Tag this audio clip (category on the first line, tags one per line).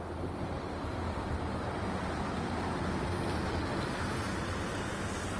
Sound effects > Vehicles
vehicle
engine
bus